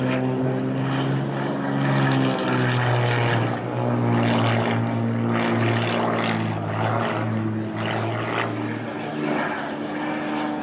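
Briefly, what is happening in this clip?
Aerobatic propeller plane's piston engine and propeller droning overhead, the pitch shifting up and down in steps as the power changes through the manoeuvres.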